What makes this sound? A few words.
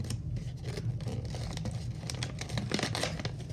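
paper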